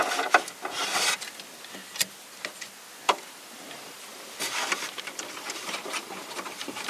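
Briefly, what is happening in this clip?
Scattered clicks, taps and rubbing of hands working parts back into a 1991 Ford F-150's steering column under the dash; a few sharper clicks stand out.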